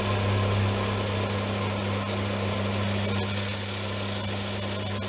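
Bench belt sander running with a steady motor hum. From about halfway through, a metal bracket is held against the belt to dress its sawn edges, adding a hissing grind.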